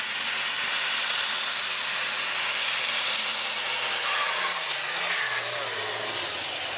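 Case IH 8950 Open Super Stock pulling tractor at full power hauling the weight sled, its turbocharged diesel engine running flat out with a high turbo whistle. The whistle climbs early, holds, then drops away a little after four and a half seconds in as the engine eases off. A few sharp clicks come near the end.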